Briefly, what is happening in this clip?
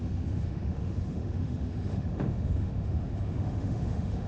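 Tipper truck's diesel engine and tyres on the road, running steadily: a low rumble while driving.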